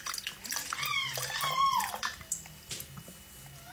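Breast milk trickling from a pump's collection cup into a baby bottle, with a baby's high squealing call, falling in pitch at its end, about a second in.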